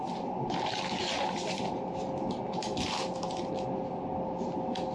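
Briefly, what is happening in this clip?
Paper rustling and crinkling in irregular bursts as a kraft paper carrier bag and a paper food wrapper are handled, over the steady running hum of the train.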